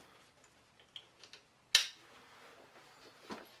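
Rifle backpack's straps being handled, with faint ticks and rustles and one sharp click about two seconds in, as the plastic waist-strap buckle is snapped shut.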